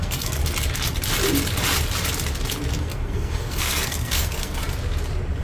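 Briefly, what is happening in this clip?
Plastic bag and cardboard box rustling and crinkling in repeated bursts as a toy is drawn out of its packaging, over a low steady hum.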